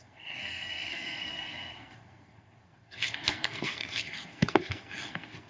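Paper pages of a picture book being handled and turned: a couple of seconds of crinkling and rustling with sharp clicks. Before it comes a high, steady whistling tone lasting about a second and a half.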